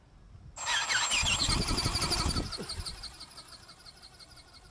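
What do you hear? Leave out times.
A steady high whine, typical of a radio-controlled model aircraft's small electric motor running in flight, with repeated gusts of wind buffeting the microphone.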